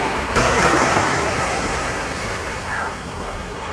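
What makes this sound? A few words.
ocean waves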